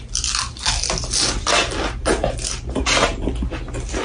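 Close-up chewing of a mouthful of crisp lettuce salad: an irregular run of crunches, the loudest a little under two seconds in.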